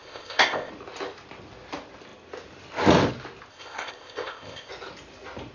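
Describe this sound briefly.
Chopsticks clinking and scraping against stainless-steel bowls and a wok while food is picked up, a few separate clicks.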